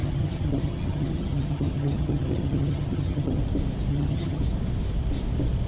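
Dry-erase marker writing on a whiteboard: a run of short squeaky strokes as letters are written, over a steady low hum.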